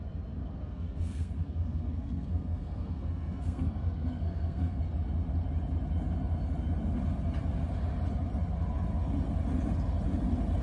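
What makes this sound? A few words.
diesel locomotive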